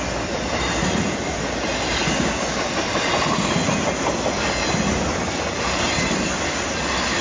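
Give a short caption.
Slow intermodal freight train of trailers on flatcars rolling past, its steel wheels clicking over the rail joints in a regular repeating rhythm over a steady rumble.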